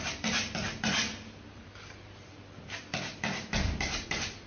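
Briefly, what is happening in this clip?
Hand scraper spreading and smoothing ready-mixed plaster skim over a crack in a plastered wall.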